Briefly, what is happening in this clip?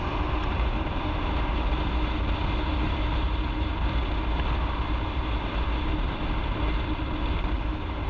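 Motorcycle running at a steady pace under a strong low rumble.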